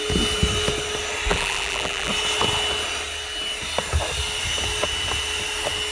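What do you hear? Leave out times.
AGARO CV1077 handheld car vacuum cleaner running with a steady whine. Its clear plastic nozzle scrapes and knocks against the plastic cup holders of the centre console, giving a scattering of short, sharp knocks.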